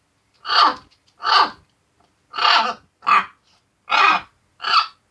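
Blue-and-gold macaw vocalizing: seven short, harsh calls in a row, each under a second apart.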